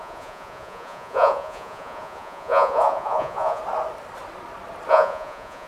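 A dog barking out of sight: a single bark, then a quick run of about five barks, then one more.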